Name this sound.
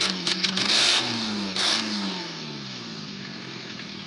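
diesel engine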